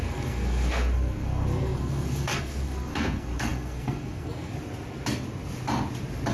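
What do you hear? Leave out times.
Butcher's cleaver chopping beef into chunks on a thick wooden log block.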